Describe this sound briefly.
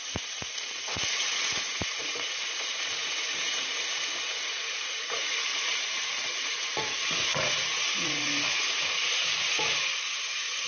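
Chopped onion dropped into hot olive oil in a metal pot.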